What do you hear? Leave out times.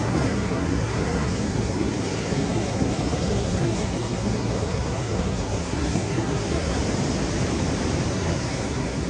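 Ocean surf washing steadily on the beach, with wind rumbling on the microphone.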